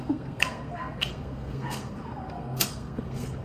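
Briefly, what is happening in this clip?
Close-up mouth sounds of someone eating fish eyes.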